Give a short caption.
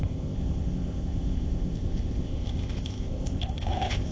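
Steady low hum of lab room ventilation.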